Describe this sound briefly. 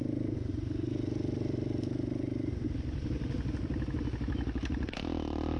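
ATV engine running along a bumpy trail, its pitch rising and falling with the throttle. A few short knocks and rattles come over it from the quad jolting over bumps.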